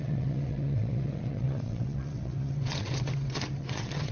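Plastic bag of salad crinkling as it is grabbed off a supermarket shelf, in a cluster of sharp rustles about three seconds in, over a steady low hum.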